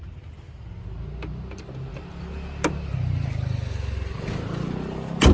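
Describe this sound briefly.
Steady low vehicle rumble with a few light clicks.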